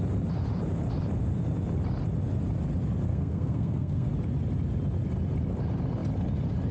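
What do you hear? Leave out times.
Motorcycle engine running steadily at cruising speed along a gravel road, with tyre noise from the loose gravel and wind buffeting the microphone.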